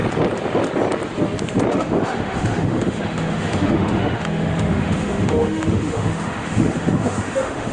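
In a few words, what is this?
propeller aircraft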